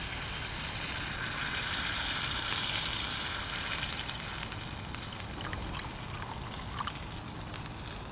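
Water poured from a bottle into a hot carbon-steel frying pan of tomato sauce over a campfire, hissing as it hits the pan. The hiss builds to its loudest about one and a half to three and a half seconds in, then eases off into a lower simmer.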